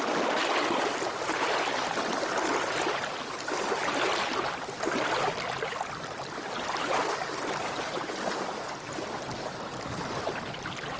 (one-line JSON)
{"title": "Lac Butgenbach, Belgique - Small waves on the lake", "date": "2022-01-05 11:20:00", "description": "Windy snowy day.\nTech Note : Sony PCM-D100 internal microphones, wide position.", "latitude": "50.43", "longitude": "6.24", "altitude": "553", "timezone": "Europe/Brussels"}